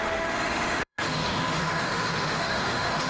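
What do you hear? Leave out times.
Massey Ferguson 375 tractor's four-cylinder diesel engine running steadily under load while ploughing dry soil.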